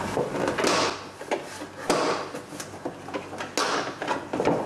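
Plastic tail light housing of a 2004 Chrysler Pacifica being shaken and wiggled loose from the body, rattling and scraping with four sharp knocks.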